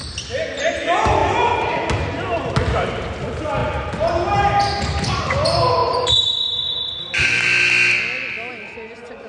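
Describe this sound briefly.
Basketball bouncing on a hardwood gym floor during live play, repeated sharp knocks, mixed with players' unclear shouts and calls echoing in a large hall.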